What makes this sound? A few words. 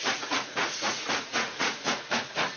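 steam train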